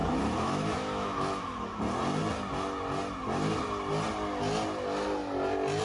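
High-performance V8 car engine revving hard, its pitch climbing and dropping again and again in quick succession, then cutting off sharply near the end.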